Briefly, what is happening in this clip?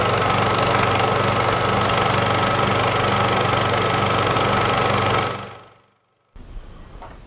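Film projector running: a few clicks as it starts.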